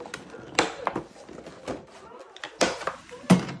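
Clear plastic clamshell strawberry container being handled and pried open: about half a dozen sharp plastic clicks and snaps at irregular intervals, the loudest about three and a half seconds in.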